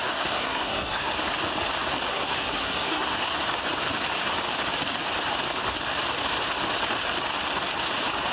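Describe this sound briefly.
Waterfall pouring steadily into a rock pool, a constant loud rush of falling water.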